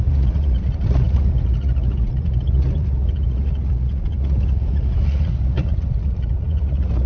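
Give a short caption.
A car driving, heard from inside the cabin: a steady low rumble of engine and road noise.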